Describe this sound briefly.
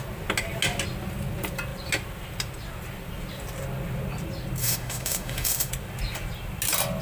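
Scattered clicks and knocks of hands handling and cleaning a whole yellowfin tuna on a cutting board.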